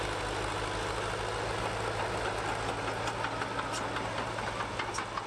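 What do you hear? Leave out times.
Fordson County crawler bulldozer's engine running steadily as the machine pushes soil with its blade.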